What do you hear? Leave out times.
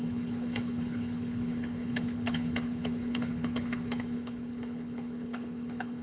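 Steady drone of a vehicle on the move, with scattered sharp ticks and clicks throughout.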